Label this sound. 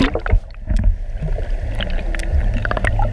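underwater ambience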